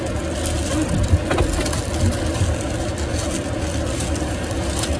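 Steady low rumble of a car heard from inside the cabin, with a brief knock or two about one and a half seconds in.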